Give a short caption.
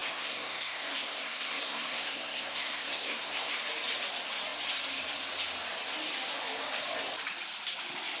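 Running water splashing steadily into stone-lined pools and channels, a continuous even rush.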